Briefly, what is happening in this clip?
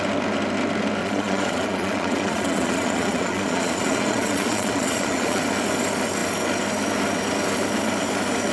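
Bench drill press spinning a wire cup brush against an aluminium sander base plate.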